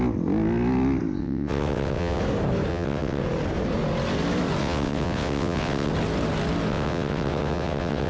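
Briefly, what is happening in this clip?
Off-road vehicle engines revving in several cut-together shots.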